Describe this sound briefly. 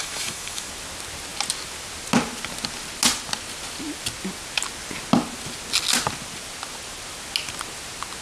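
Irregular light taps, clicks and crinkles of paper as fingers and a wooden toothpick work on a sheet of paper, nudging small red bits into a ring.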